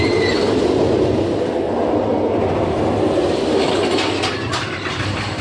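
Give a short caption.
Rocky Mountain Construction single-rail roller coaster train rumbling along its rail as it passes.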